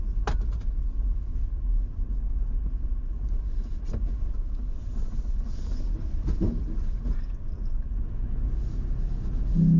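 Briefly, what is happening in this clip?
Toyota 4Runner heard from inside the cabin, rolling slowly along a gravel road: a steady low rumble of engine and tyres, with a few sharp ticks now and then.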